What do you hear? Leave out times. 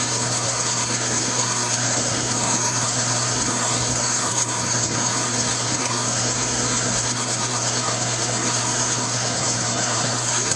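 Metal lathe running steadily with a constant hum from its motor and gearing, turning a steel transmission output shaft during a spring pass, a light finishing cut that repeats the last pass.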